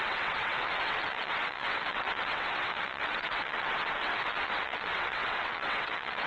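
Studio audience applauding steadily, heard on an old narrow-band radio broadcast recording.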